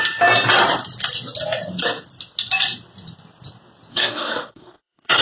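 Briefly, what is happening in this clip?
Metal spatula scraping and clinking against a metal kadhai, stirring garlic and dried red chillies as they fry in a little hot oil for a tadka.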